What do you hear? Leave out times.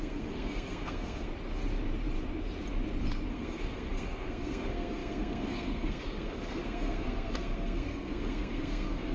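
Steady rumble of a moving vehicle.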